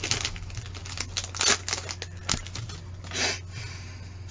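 Upper Deck hockey card pack wrapper crinkling and tearing in a few short bursts, the broadest about three and a half seconds in, over a faint steady low hum.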